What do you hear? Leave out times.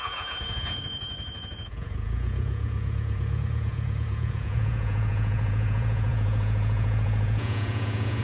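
Small fishing boat's engine started with the key: a steady high beep sounds while it cranks.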